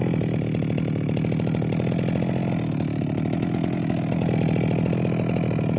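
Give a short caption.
Stihl MS 361 two-stroke chainsaw engine idling steadily after its carburettor's low-speed (idle) screw has been adjusted. It holds a clean idle without the chain turning, the sign of a correctly set idle.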